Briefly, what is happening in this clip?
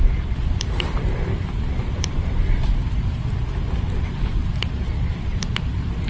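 Rain falling.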